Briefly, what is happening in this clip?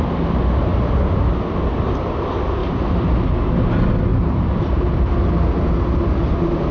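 Steady low rumble of road traffic on the bridge overhead.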